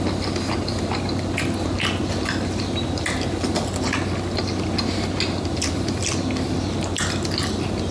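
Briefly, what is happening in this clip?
A person eating breakfast: quiet chewing, with scattered light clicks of a metal fork against a ceramic plate.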